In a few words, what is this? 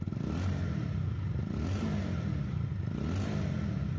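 motorcycle engine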